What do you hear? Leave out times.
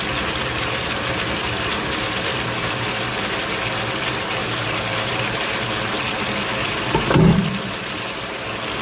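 Lamb pieces and freshly added blended ingredients sizzling steadily in a non-stick pot.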